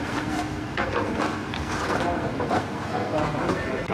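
Background voices and chatter in a busy restaurant kitchen, fainter than close speech, with a few short knocks about a second in and again near the end.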